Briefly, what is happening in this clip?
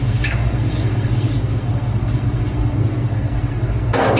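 Aluminium aircraft rear spar being fitted into the horizontal stabilizer's skins.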